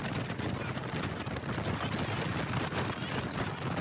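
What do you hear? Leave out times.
Wind buffeting the microphone inside a BMW convertible driven with its top down at highway speed: a loud, steady rush over the car's road noise.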